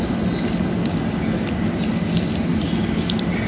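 Steady low background hum, with a few faint clicks.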